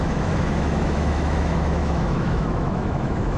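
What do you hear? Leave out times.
Vehicle engine running with road noise while driving, a steady low hum under a wash of noise.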